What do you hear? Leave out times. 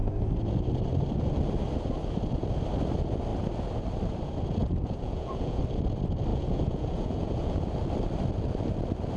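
Hyundai Genesis Coupe 2.0T's turbocharged four-cylinder engine pulling hard under load, its pitch rising and falling repeatedly as the driver accelerates and lifts. Heavy wind buffets the car-mounted microphone throughout.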